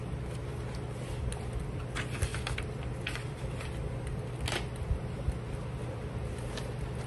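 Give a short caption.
Pages of a paperback book riffled and turned by hand.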